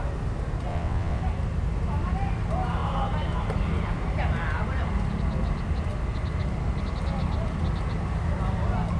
白坑村, Huxi Township - Small fishing port
Small fishing port, Aircraft flying through
Zoom H2n MS+XY